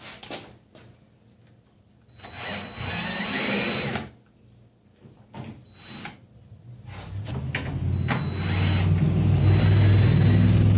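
Cordless drill running at the base of a plywood camper wall, working the screws that hold the wall to the trailer frame. A few light clicks, then a short run of about two seconds, then a longer run that builds from about six and a half seconds in and is loudest near the end.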